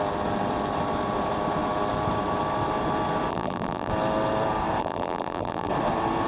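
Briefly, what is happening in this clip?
Moped engine running steadily under way.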